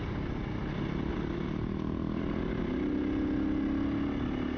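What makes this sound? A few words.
dirt bike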